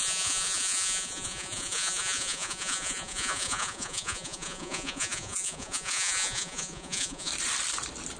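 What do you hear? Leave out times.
Foil-lined plastic food sachets being torn open and crinkled by hand, in irregular rustling bursts with small clicks between, while dry rice is poured from a sachet into a plastic meal tray.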